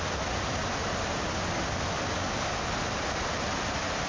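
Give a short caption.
Man-made waterfall of a large reflecting pool: water falling in a continuous curtain down the pool's walls and splashing into the pool below, a loud, steady rushing.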